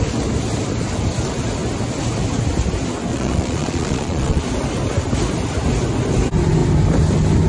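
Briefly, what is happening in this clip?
Motorboat under way at speed: engine running with water rushing past the hull and wind on the microphone.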